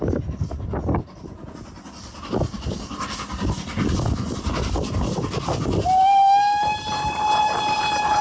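LB&SCR A1X Terrier 0-6-0 tank locomotive No. 2678 passing under steam with its exhaust chuffing. About five and a half seconds in it gives one long steam whistle that rises briefly in pitch and then holds steady for about two and a half seconds.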